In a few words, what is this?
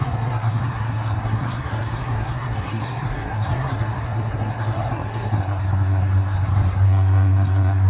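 hum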